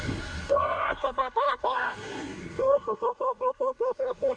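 A short rush of wind and motor noise, then a man laughing hard: a long chain of quick, even 'ha-ha-ha' bursts, about five or six a second, in the second half.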